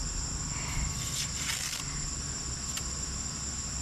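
Steady, high-pitched drone of an insect chorus, over a low rumble, with a few short scrapes about one and a half seconds in.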